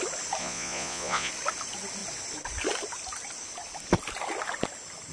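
Flood-swollen creek running fast after heavy rain, a steady rush of water with gurgles and splashes. Two sharp knocks stand out about four seconds in.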